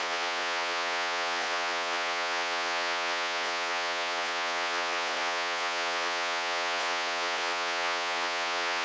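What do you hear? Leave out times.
Harajiri Falls, a wide curtain waterfall, pouring steadily: an even, unbroken rush of water, with little deep rumble.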